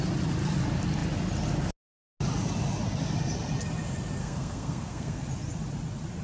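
Steady low outdoor rumble, broken by a complete dropout of about half a second a little over one and a half seconds in, then continuing a little quieter.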